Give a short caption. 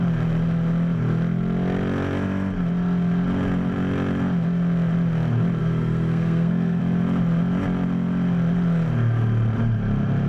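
Dirt bike engine running under way, its pitch repeatedly rising and falling as the throttle is opened and closed.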